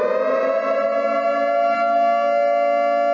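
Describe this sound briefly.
Civil-defense-style siren wailing loudly.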